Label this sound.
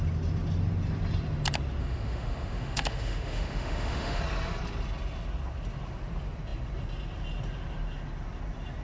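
car interior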